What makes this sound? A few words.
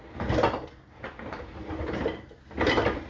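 pans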